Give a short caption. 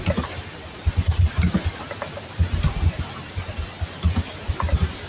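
Typing on a computer keyboard.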